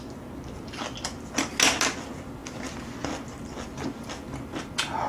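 Close-up eating sounds: chewing on kimchi, a sharp clatter about one and a half seconds in as chopsticks are set down on the table, then a spoon clicking and scraping in a paper cup of black-bean sauce noodles and rice, and a slurp from the spoon near the end.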